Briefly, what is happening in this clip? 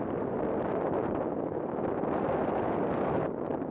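Wind rushing over the microphone of a moving motorcycle.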